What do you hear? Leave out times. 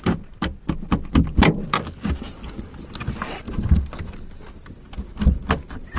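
Plastic interior trim around an Audi's third brake light being pried and pulled off its clips: irregular clicks, snaps and knocks, with low thumps as the panel is handled.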